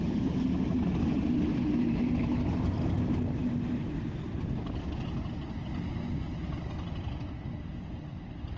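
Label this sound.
diesel locomotive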